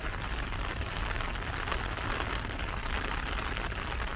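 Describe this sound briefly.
Steady rain falling: an even patter of raindrops.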